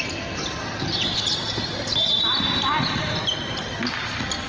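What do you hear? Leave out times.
A basketball bouncing on a hardwood court as sharp, scattered knocks.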